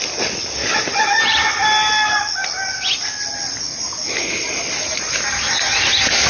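Roosters crowing faintly, several long drawn-out crows one after another, each held on one pitch and dropping away at the end.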